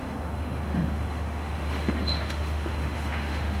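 Outdoor ambience with no voices: a steady low rumble, with a few faint clicks and knocks about two seconds in.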